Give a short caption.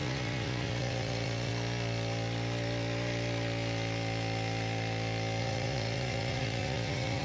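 Small petrol mini-tiller engine running steadily under load as the tines churn garden soil, holding a near-constant speed with small wavers; its carburettor has just been repaired.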